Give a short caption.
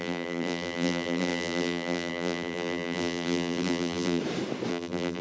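Southern Class 377 Electrostar electric multiple unit pulling out along the platform: a low rumble with wheels clicking over rail joints, and a motor whine that rises slowly in pitch as it picks up speed.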